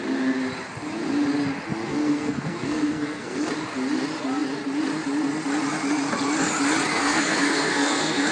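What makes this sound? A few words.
RC car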